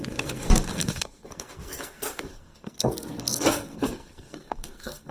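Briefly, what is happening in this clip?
Close-up chewing and biting on Flamin' Hot Doritos tortilla chips, with irregular crisp crunches.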